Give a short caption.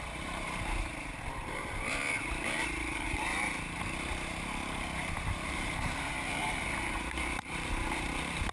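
Dirt bike engine ridden hard over a trail, revving up and down through the gears, with wind buffeting the on-bike camera and scattered knocks from bumps.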